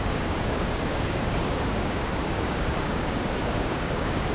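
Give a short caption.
Steady background hiss with a low rumble, even and unchanging throughout.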